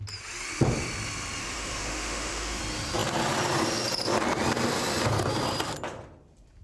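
Cordless drill cutting a hole through a galvanized sheet-metal duct, running steadily with a high whine. It gets louder about halfway through and stops about six seconds in.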